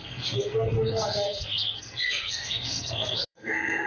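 Caged parrots and other small birds chirping and calling together, over a low steady hum and indistinct voices. The sound drops out completely for a moment near the end.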